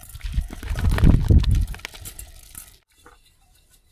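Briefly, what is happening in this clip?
Clear zip-top plastic bag crinkling and rustling as its contents are squeezed out into a small pot, with small clicks and heavy low bumps of handling.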